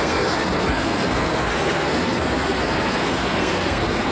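Muddy floodwater rushing down a street, a steady, unbroken rush of water.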